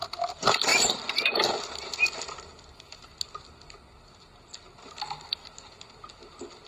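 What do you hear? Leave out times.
Bullfinches and a great tit hopping and pecking in a tray of sunflower seeds: irregular bursts of crackling and clicking as the seeds and husks shift and are cracked, with quieter gaps between.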